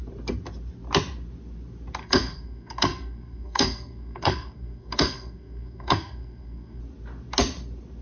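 A series of sharp clicks, roughly one a second at uneven spacing, over a faint steady low hum.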